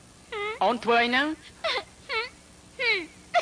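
A high voice making playful, wavering whining cries and exclamations in about six short bursts.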